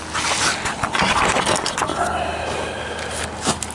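Camera handling noise: fingers rubbing over a small camera, then scrapes and knocks as it is set down on a concrete ledge. The knocks are thickest in the first two seconds, and it is quieter after that.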